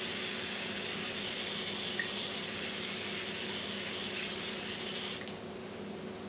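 Olive-oil spray bottle misting with a steady hiss, broken twice very briefly near the start, that stops about five seconds in. A faint steady hum from the preheating air fryer runs underneath.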